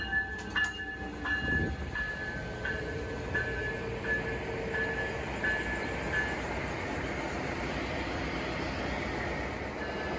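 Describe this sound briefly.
Amtrak Midwest passenger train approaching and running past.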